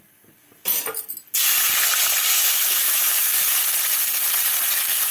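Sliced ivy gourd (dondakaya) going into hot oil in a kadai: a sudden loud sizzle of deep frying starts about a second in, after a short quiet, and stays steady.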